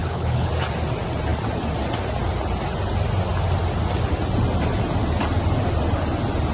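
Steady rushing of running water from a rain-swollen river and runoff, with a low rumble under it and a few faint ticks.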